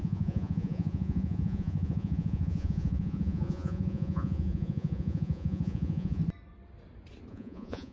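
Two subwoofers driven by a homemade transistor amplifier play deep, buzzing bass with a rapid pulse. The bass cuts off abruptly about six and a half seconds in, leaving a quieter background with a sharp tap near the end.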